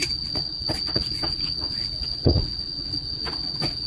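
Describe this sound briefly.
Insects shrilling steadily on one high pitch, with scattered sharp clicks and knocks.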